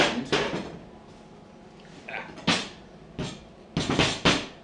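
Metal knocks and clunks from the welded steel frame and tines of a hand lawn aerator being handled on a steel workbench. There are about seven sharp knocks in small clusters, the loudest group near the end.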